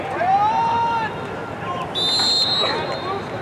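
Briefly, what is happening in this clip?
Voices shouting across a lacrosse field.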